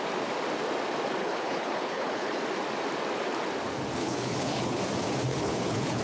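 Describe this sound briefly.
Melt water running and trickling as a steady rush.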